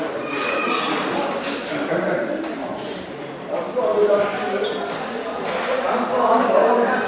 hjärta to hjärta, huge 2nd hand boutique